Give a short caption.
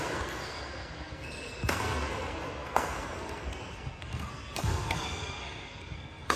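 Badminton rally.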